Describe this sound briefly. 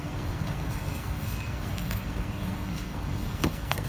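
Paper and card inserts being handled: a few light taps and rustles.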